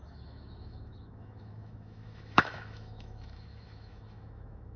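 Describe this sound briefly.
Baseball bat hitting baseballs: three sharp hits.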